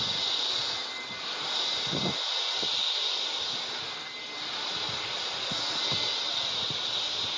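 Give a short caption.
Stick vacuum cleaner running with a steady high whine as its floor head is pushed back and forth over carpet.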